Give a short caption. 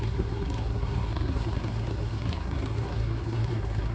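Heavy diesel machinery engine running steadily at a low pitch, with scattered light knocks and clatter.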